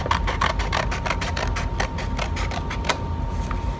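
Scissors snipping through painted paper in quick short cuts, about six or seven snips a second, thinning out to a few scattered snips near the end.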